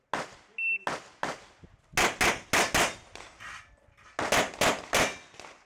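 Semi-automatic pistol fired in rapid strings during an IPSC Production-division course of fire: about a dozen sharp shots, many in quick pairs, louder from about two seconds in, with a short break between strings near the four-second mark.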